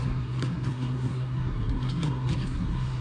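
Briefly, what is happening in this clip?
Knocks and scrapes of a Korean rockfish being handled on a plastic cutting board while it is filleted.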